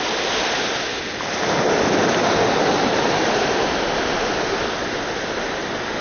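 Sea surf breaking and washing up on a sandy beach, with a wave surging in about one and a half seconds in and slowly fading away.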